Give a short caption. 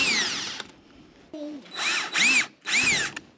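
Power drill run in a series of short trigger bursts, about seven in all, driving into the plastic of a kayak mount. The motor's pitch rises and falls with each burst.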